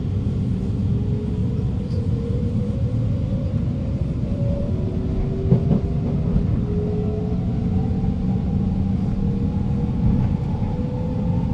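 Alstom Movia R151 metro train accelerating, heard from inside the carriage: a steady rumble of the running train with a motor whine rising slowly in pitch as it picks up speed. A cluster of high steady tones comes in near the end.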